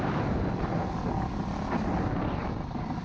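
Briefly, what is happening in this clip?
90cc dirt bike engine running under way on gravel, heard from on board: the revs climb and fall again and again as the rider opens and closes the throttle.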